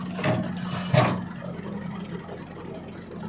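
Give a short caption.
Hitachi wheeled excavator's diesel engine running steadily while it works.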